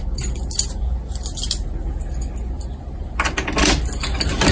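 Dry cat food rattling and clinking into a bowl in several short spells, the loudest a little under four seconds in.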